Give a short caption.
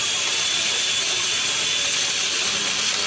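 Worx WG368E 40V cordless electric chainsaw running and cutting through a tree branch.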